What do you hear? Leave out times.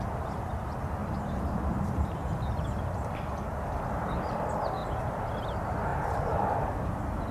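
Steady distant rush of a Boeing 757's jet engines on final approach, mixed with wind buffeting the microphone.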